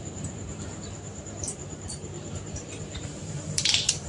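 Mustard seeds starting to pop in hot oil in a stainless steel kadai: faint scattered pops, then a quick cluster of crackles near the end as the tempering begins to splutter.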